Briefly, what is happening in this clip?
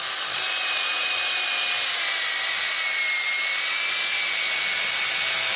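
Corded electric chainsaw spinning up and sawing through a fresh-cut oak log, its motor giving a steady whine that sags a little in pitch under load.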